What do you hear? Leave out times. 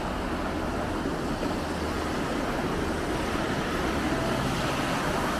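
River water rushing through a mill weir.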